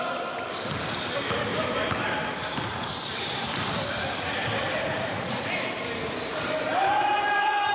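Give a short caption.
Basketball bouncing on a hardwood gym floor during a game, mixed with players' voices calling out, all echoing in the large gym.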